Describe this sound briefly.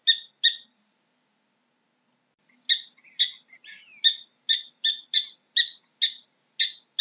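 Ground squirrel calling.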